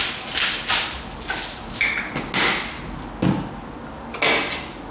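Hand pepper grinder being twisted, grinding peppercorns with a rasping crunch about twice a second. After a short pause, a few knocks of chopsticks in the mixing bowl.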